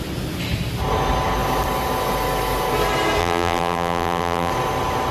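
Metal lathe turning a steel drill-press spindle sleeve, the tool cutting with a steady whine over a low hum. The whine begins about half a second in and breaks off abruptly near the end.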